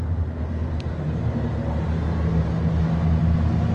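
Low drone of approaching motor vehicles, growing gradually louder, with a brief high chirp about a second in.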